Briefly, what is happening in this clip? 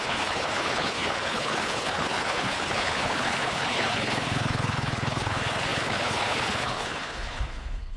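Heavy rain pouring down steadily, a dense loud hiss.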